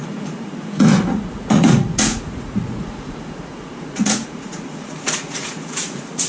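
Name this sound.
plastic bag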